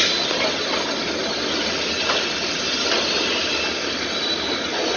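Florida East Coast Railway open-top hopper cars rolling past: a steady rumble and rattle of steel wheels on the rails. A short, loud burst of noise comes right at the start and fades within a fraction of a second.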